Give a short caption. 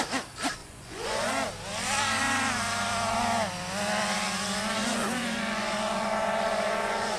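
Kinetic Aerial Vector FPV racing quadcopter's brushless motors and propellers whining as it takes off and flies.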